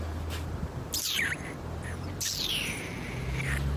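A bird calling twice: a short high call sliding down in pitch about a second in, then a longer one that slides down and holds. A low steady hum runs underneath.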